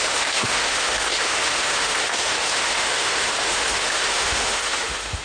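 Steady rain, a dense patter of drops on a wet wooden deck and a water-filled plastic kiddie pool, fading out near the end.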